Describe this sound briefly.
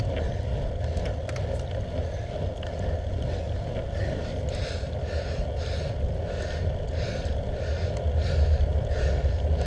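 Wind buffeting and road rumble on the microphone of a handlebar-mounted camera as a road bike rides uphill: a steady low rumble.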